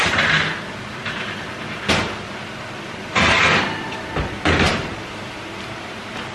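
Kitchen oven being emptied: metal rack and baking pan scraping and clattering, then the oven door shut with two knocks about four and a half seconds in.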